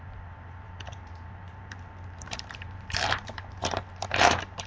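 Foil wrapper of a Topps Finest football card pack being torn open and crinkled by hand: scattered crackles from about a second in, loudest in two bursts a little past three seconds and near four and a half seconds.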